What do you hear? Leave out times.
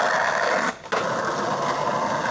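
Skateboard wheels rolling on concrete.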